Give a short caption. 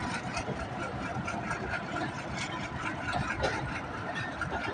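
Pakistan Railways passenger coaches rolling past on the track, a steady rumble broken by a few sharp clacks of wheels over rail joints.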